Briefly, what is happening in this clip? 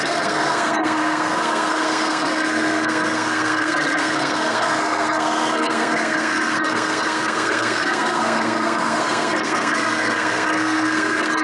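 Hoover Elite 600 upright vacuum cleaner, a 6-amp motor with a nine-blade fan and a dual-row bristle brush roll, running steadily while being pushed over carpet. It makes a constant whine and hum with no change in speed.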